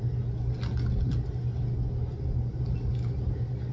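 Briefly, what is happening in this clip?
Small scattered clicks, taps and scrapes of a tool and fingers working texture paste onto a glass bottle, over a steady low hum.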